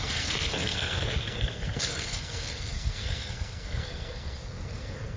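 Cold water running from an RV's outside shower, a steady spraying hiss that comes on right at the start as the line is flushed of winterizing antifreeze. A sharp click about one and a half seconds in.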